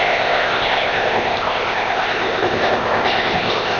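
Steady crowd noise from a large stadium crowd, heard through an old television broadcast recording with a low hum underneath.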